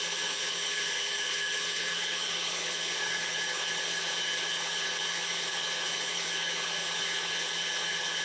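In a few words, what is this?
stand mixer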